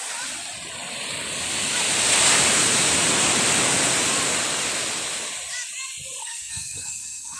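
Surf on the shore: a wave breaks and washes up, the rushing sound swelling to its loudest about two to four seconds in and dying away by about five and a half seconds.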